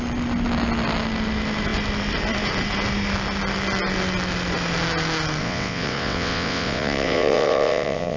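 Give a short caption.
Sport motorcycle engine at track speed, heard from the bike itself with wind rushing over the microphone. The engine note rises and falls with the throttle and jumps at several gear changes.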